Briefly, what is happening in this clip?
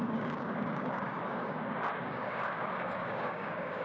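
Eurofighter Typhoon's twin EJ200 turbofan jet engines during a display pass, very loud.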